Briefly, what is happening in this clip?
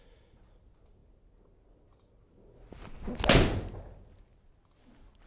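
A single full-swing golf shot with a Srixon ZX hollow-bodied driving iron. The swing's whoosh builds.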